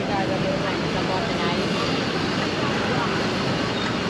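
Busy street-market ambience: a steady din of traffic noise and crowd chatter, with scraps of nearby voices.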